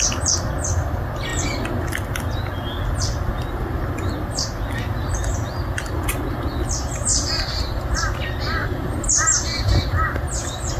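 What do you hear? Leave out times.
Small birds chirping, many short high chirps scattered throughout, over a steady low background rumble.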